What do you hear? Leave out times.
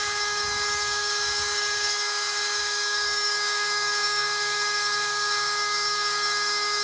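Router spindle on a vertical CNC running at a steady high whine as the bit carves into plywood.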